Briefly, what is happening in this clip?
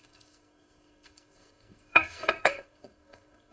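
Light metallic clicks and taps from parts being handled on a motorcycle engine.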